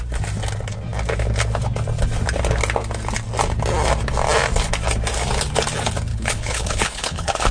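Small cardboard toy box being pried and torn open by hand, with a continuous rustle of crinkling packaging and cardboard tearing.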